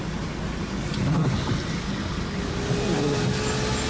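Outdoor street noise: a low, steady rumble with a short louder sound about a second in, and a long steady tone with a couple of brief dips in pitch starting about halfway through.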